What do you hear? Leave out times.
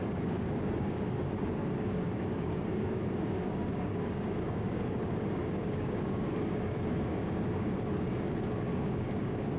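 Steady, even drone of a Boeing 787-8 jet airliner.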